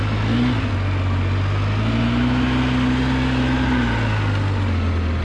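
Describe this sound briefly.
2005 Polaris Sportsman MV7 military ATV engine running under way, its pitch dropping and climbing again several times as the throttle is eased and reopened.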